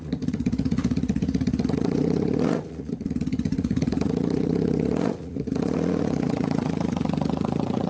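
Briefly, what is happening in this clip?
Triumph air-cooled parallel-twin motorcycle engine being started.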